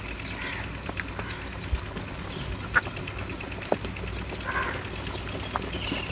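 House crows calling with short, harsh caws now and then, with a few sharp taps in between.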